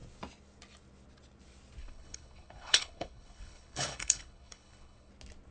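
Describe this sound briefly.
Scattered clicks, taps and rustles of hands working a small clear plastic card case apart and handling its foam inserts.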